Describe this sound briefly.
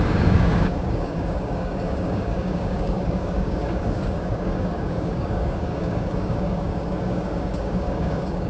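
Steady road and engine noise from inside a moving vehicle.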